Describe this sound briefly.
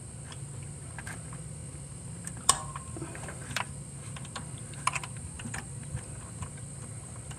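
Irregular small metallic clicks and taps of a socket and extension being wiggled in a spark plug well to work the socket loose from the spark plug.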